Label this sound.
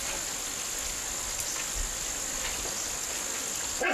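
animal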